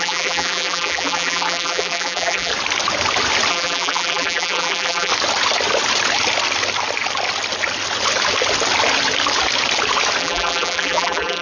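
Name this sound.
water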